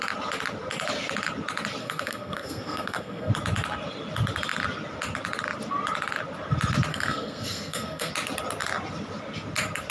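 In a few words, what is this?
clicking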